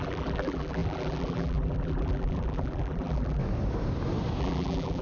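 Ocean surf breaking and washing up the beach, with strong wind buffeting the microphone in a loud, steady rumble.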